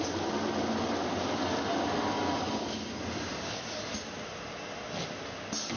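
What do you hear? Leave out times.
Automatic stretch film rewinder and slitter running at speed: a loud, steady whir of spinning rollers and film, broken by sharp clicks and knocks now and then.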